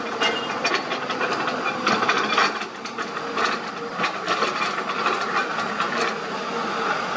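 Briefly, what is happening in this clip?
Hyundai 220 hydraulic excavator and a diesel dump truck running close together, a steady dense machine noise, while the excavator's bucket digs into earth with many sharp knocks and scrapes throughout.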